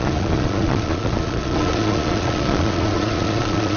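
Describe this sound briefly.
Tow boat's engine running at a steady towing speed, an unchanging hum, with wind rushing over the microphone.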